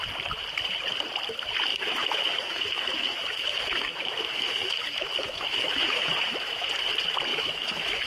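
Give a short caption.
Choppy water lapping and splashing against the hull of a 10-foot kayak as it is paddled across open water, with frequent small splashes over a steady high hiss.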